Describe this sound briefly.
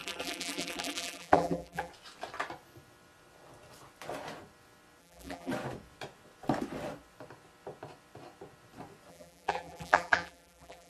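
Woodworking handling sounds: clatter and knocks of wooden dowels, tools and a small can being picked up and set down.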